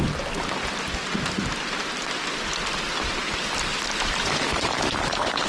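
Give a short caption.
Rain falling on a lake.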